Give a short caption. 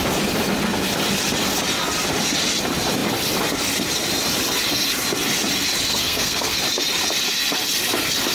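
Steam-hauled train running, heard from the carriage window: a steady rumble and hiss with the clickety-clack of wheels over the rail joints.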